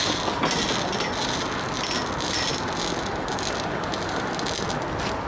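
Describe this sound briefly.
Plastic toy soldier burning.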